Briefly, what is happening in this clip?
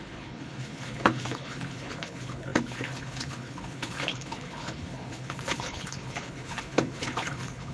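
Lumps of soaked red sand brick crumbled and squeezed by hand over a tub of muddy water: irregular crunches, drips and splashes over a steady low hum.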